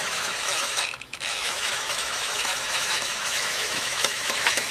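Cordless impact driver hammering, running a 10 mm nut onto a small engine's air box, with a brief pause about a second in.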